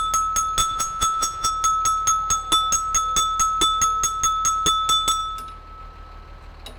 Soundscapes > Urban
Campana camion de basura - El Salvador
Percussive sound. Garbage truck bell in Sonsante, San Salvador. November 2024.
america, bell, central, el, field, garbage, recording, salvador, truck